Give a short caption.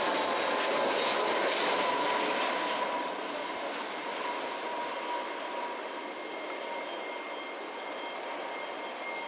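Airbus A319 corporate jet's IAE V2500 turbofans on landing: a loud jet whine close overhead with a slowly falling tone, easing off as the jet touches down and rolls away.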